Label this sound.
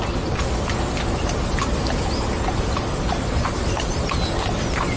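horse hooves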